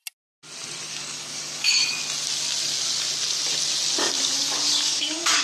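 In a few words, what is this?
frying food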